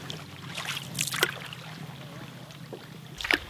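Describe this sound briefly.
Canoe paddling on calm water: paddle strokes with splashing and dripping, and occasional sharp knocks.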